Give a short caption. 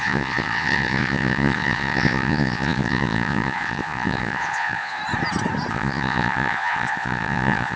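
A large flock of snow geese in flight, many birds honking at once in a dense, unbroken chorus.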